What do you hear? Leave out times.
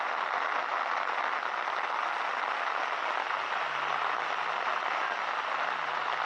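Steady hiss of heavy rain falling.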